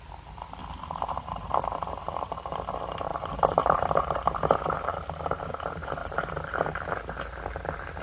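Water poured in a thin stream from a glass spout into a glass teapot of loose tea leaves, splashing and bubbling. It starts about half a second in, grows fuller, and stops abruptly near the end.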